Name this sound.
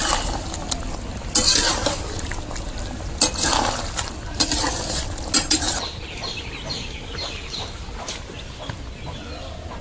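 wok stirring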